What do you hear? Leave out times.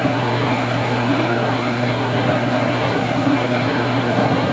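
Ground meat frying in a cast iron skillet, a steady sizzling hiss as its juices cook off, over a steady low hum.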